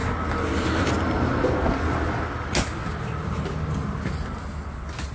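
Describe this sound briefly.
Outdoor background rumble.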